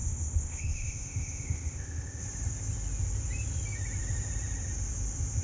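A bird calls three times. Each call is a high whistle that slides down into a lower, wavering trill. Underneath runs a steady low rumble of outdoor background noise.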